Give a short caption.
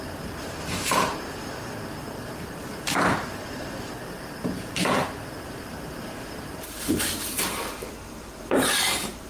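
Chef's knife cutting through a thick Korean green onion (daepa) onto a wooden cutting board: about eight separate crisp chops.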